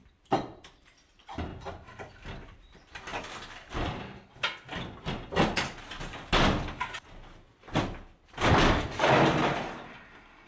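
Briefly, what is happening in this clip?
Irregular knocks, thuds and scrapes of an old wooden window frame with glass panes being handled and knocked into a rough wall opening.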